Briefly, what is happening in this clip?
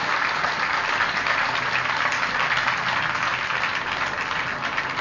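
Spectators clapping for a clear show-jumping round.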